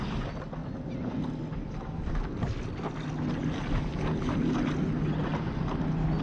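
Paddle strokes and water sloshing and splashing around a stand-up paddleboard moving through light chop, with wind on the microphone and a steady low hum underneath.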